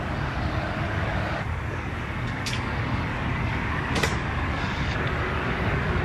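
Steady low background rumble with two brief faint clicks, about a third and two-thirds of the way in.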